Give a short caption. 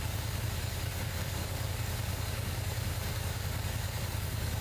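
1990 Chevy Camaro's small-block Chevy 350 with Holley Sniper throttle-body fuel injection, cold-started in freezing weather.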